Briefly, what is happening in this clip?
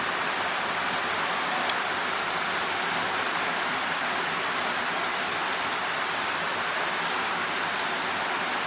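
Steady, even background hiss at a constant level.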